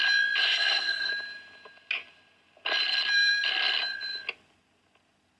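A telephone ringing: two double rings about three seconds apart, each ending with a short click.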